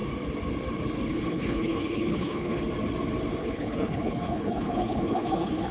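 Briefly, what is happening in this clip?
Bombardier Talent 2 electric multiple unit pulling out of the station, its wheels and running gear rumbling on the rails.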